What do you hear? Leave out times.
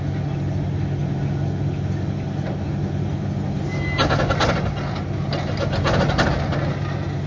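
Mann steam wagon running and driving slowly over gravel, its steam engine and gearing clanking.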